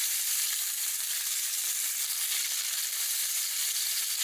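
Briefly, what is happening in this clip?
Beef fillets searing in hot olive oil in a grill pan: a steady sizzle.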